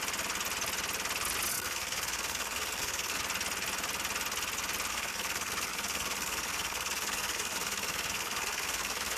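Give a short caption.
A tractor engine running steadily.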